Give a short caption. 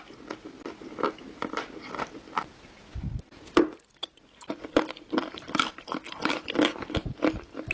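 Close-miked biting and chewing of a dry, crumbly white solid: rapid, irregular crunches and crackles.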